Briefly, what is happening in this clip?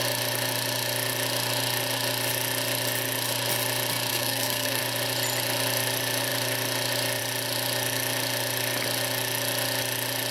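Steady mechanical drone of a running machine: a hum with a high whine over it, unchanging in level and pitch.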